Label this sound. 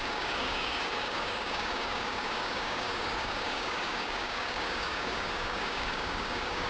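background noise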